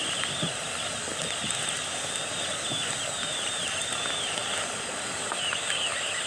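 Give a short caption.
Sausage slices on metal skewers heating over birch embers, giving a faint, high, wavering squeak, with a few soft crackling ticks from the fire. The squeak comes from the sausage itself as it fries, not from water steaming out of the birch log as first thought.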